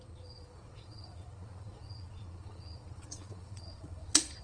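A cricket chirping steadily in the background, about two short high chirps a second, over a low steady hum. Near the end there is a sharp click, then a short loud rush of breathy noise.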